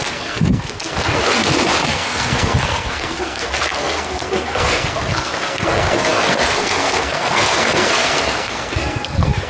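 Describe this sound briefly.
Swimming-pool water splashing and sloshing as several people thrash and wrestle in it, with a few louder splashes.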